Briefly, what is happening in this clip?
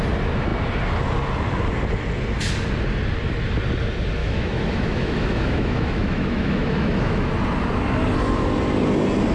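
Steady rushing road and wind noise while riding a bicycle among motor traffic, with the engines of passing vehicles humming underneath.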